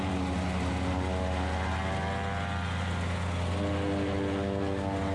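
Engine-driven corn harvesting machine running steadily with a constant hum whose tone wavers slightly partway through.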